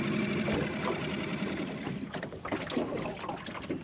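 A crab trap being hauled up by its rope over the side of a small aluminium boat, with water splashing and dripping in many short sharp sounds from about two seconds in, over a steady low hum.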